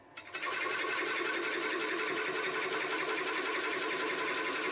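A parting tool cutting into a spinning winged pine blank on a wood lathe: a fast, even clatter of the cut that starts suddenly about half a second in and holds steady.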